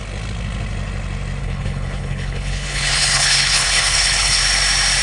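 Ford pickup truck engine just after a cold start, heard at the exhaust tip: it catches loudly right at the start, then settles into a steady idle. About two and a half seconds in, a hiss and a steady high whine join the idle.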